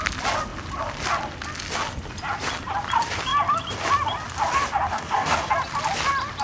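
A pack of beagles baying as they run a rabbit: many short, arched cries from several dogs overlapping, several a second, growing thicker after about three seconds.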